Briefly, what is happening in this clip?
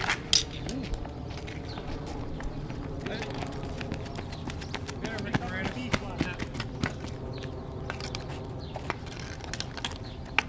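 Outdoor ball hockey on asphalt.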